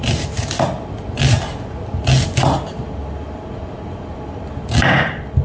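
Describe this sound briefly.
Tap water running onto cans in a stainless-steel sink.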